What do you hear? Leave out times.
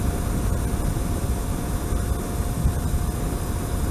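Wind rushing hard over the microphone of an electric-converted 1975 Kawasaki KZ400 moving at road speed, with a faint steady whine from its electric drive motor underneath.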